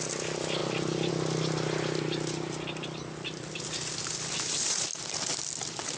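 Dwarf honeybees buzzing close to the microphone at their nest in dry grass: a steady hum that fades after about three seconds. Dry grass rustles and crackles near the end.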